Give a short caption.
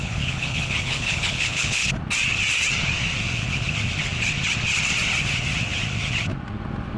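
Pressure washer spraying cleaning solution through an X-Jet chemical nozzle: a loud, steady hiss of spray over the machine's low running hum.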